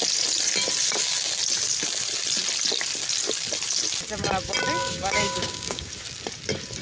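Sliced shallots sizzling loudly in hot oil in an aluminium pan, the hiss fading as they begin to cook. A metal ladle stirs them, clicking and scraping against the pan with a brief metallic ring about four and a half seconds in.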